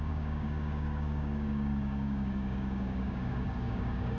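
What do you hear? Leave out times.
Drift car engine running at steady revs.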